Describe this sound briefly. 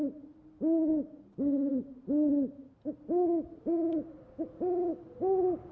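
A string of owl calls. A faint wavering whistle comes first.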